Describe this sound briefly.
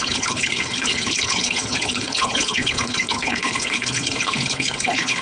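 Small ceramic garden fountain running: water welling over its top and splashing into its glazed basin, a steady trickle flecked with many small drips.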